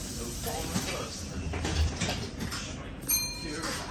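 Inside a Tyne and Wear Metrocar: the car's steady low rumble, a heavy thump about two seconds in, and a brief high-pitched beep near the end.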